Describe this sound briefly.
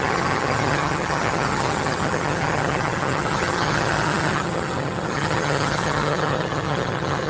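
Two Mahindra 265 DI tractors' three-cylinder diesel engines running hard under load, one tractor towing the other as it pulls a loaded trailer.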